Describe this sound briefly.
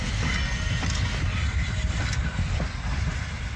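Passenger coaches of a heritage train rolling away along the track.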